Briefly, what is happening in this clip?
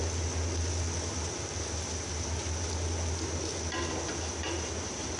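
Sliced onions, fried golden-brown, sizzling in oil in an aluminium pot as a wooden spoon stirs them, with a few light knocks of the spoon against the pot. A steady low hum runs underneath.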